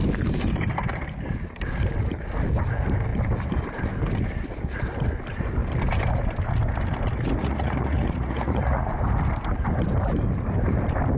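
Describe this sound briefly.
Wind buffeting a moving GoPro's microphone in a steady low rumble, with scattered clicks and rattles throughout.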